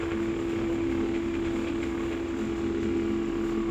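Vehicle engine running at a steady speed, a constant hum heard from inside the vehicle, with a few faint ticks in the middle.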